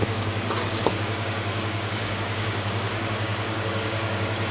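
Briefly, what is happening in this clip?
A steady low mechanical hum with a fast, even pulse, like a small motor or fan running.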